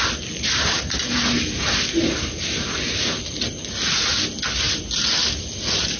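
Hands squeezing and turning ghee-coated basmati rice in a steel bowl: soft, repeated squishing and rustling of the grains, with one sharp click about a second in.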